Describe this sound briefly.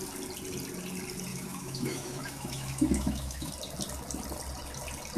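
Bathroom faucet running a thin steady stream into the sink, falling onto a cat lying in the bowl.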